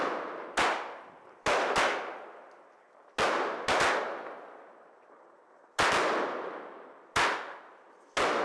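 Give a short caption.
Air bomb battery firework firing shot after shot.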